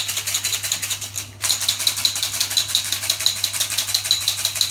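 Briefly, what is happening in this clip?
Ice rattling fast and hard inside a metal cocktail shaker as it is shaken with a splash of dry vermouth, to chill and frost the shaker.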